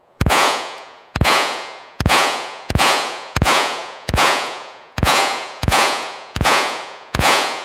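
Taurus PT111 Millennium G2 9mm pistol firing 115-grain steel-cased full metal jacket rounds, eleven shots at a steady pace of a little over one a second, each ringing out with a long echo among the trees. Every round cycles without a failure.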